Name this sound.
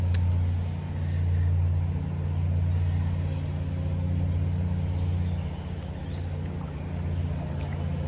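motor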